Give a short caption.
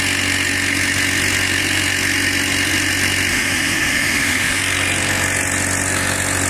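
Small Tomking 2 hp outboard motor running steadily under way, pushing the boat at an even throttle.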